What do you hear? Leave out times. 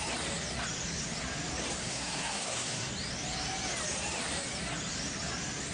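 Wing slot cars racing on a large multi-lane track.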